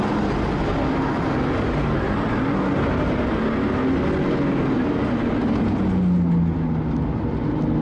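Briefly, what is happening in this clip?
BMW E36's 2.5-litre M50B25TU straight-six engine heard from inside the cabin at full throttle, with wind and tyre noise.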